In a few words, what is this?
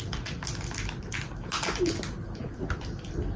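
crinkling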